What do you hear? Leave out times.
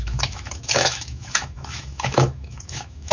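Hands squeezing and kneading a thick white slime, giving irregular sticky squelches with small crackling pops and a few louder snaps.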